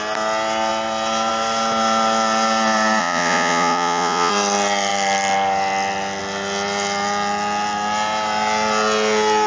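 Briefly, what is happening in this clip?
Saito 82 Golden Knight four-stroke glow engine of a flying model Super Decathlon running steadily, its note swelling and fading and sliding up and down in pitch as the plane passes and maneuvers overhead.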